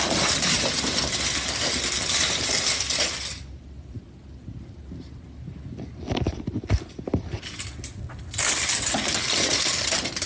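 Popsicle-stick chain reaction: a woven chain of wooden craft sticks springing apart, the sticks flipping and clattering onto carpet in a rapid crackle. The clatter runs for about four seconds, stops apart from a few scattered clicks, then comes again in a second dense run for about two seconds near the end.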